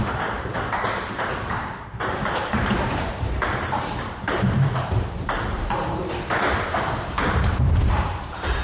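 Table tennis rally: a steady run of sharp clicks as the celluloid ball strikes the paddles and bounces on the table, with a few heavier thuds in the middle and a short high squeak near the end.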